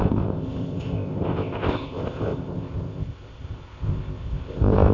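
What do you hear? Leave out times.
Heavy wind gusting and buffeting a microphone, rising and falling in surges.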